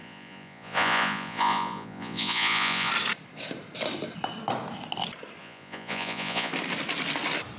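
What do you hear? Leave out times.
A sequence of short kitchen sounds: water running and pouring in several stretches of hiss, a knife cutting through a lemon on a wooden board, and scattered knocks of things being handled and set down.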